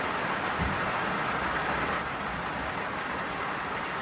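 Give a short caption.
Steady rain falling.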